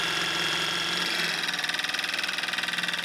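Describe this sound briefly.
Jigsaw running steadily as it cuts through a black-undercoated plywood panel.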